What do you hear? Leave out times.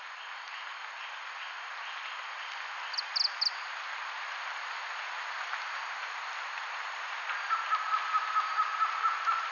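Forest ambience: a steady insect hiss.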